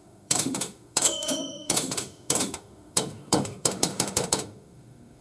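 Electromechanical pinball machine, a 1973 Gottlieb Home Run, clattering as its relays and scoring mechanism step: a rapid, irregular run of sharp clacks at two to four a second, with a short ringing tone about a second in.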